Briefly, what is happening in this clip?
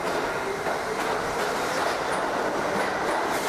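R68 subway train pulling out along the station platform and into the tunnel.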